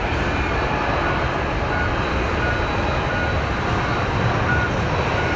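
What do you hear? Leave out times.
Jet airliner engines running steadily, a constant rumble and hiss with no rise or fall.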